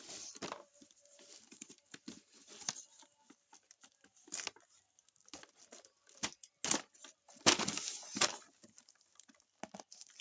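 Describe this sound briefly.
Packing tape and cardboard being torn off a plastic-wrapped parcel, with the plastic wrap crinkling, in irregular rips and rustles of varying loudness.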